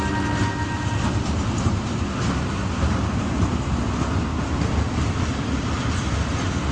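Train wagons rolling along the track: a steady rumble with faint rail clatter.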